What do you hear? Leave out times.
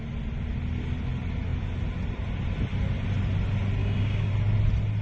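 Diesel tractor engines running in heavy road traffic, their low drone rising and falling in pitch as the machines pass and rev.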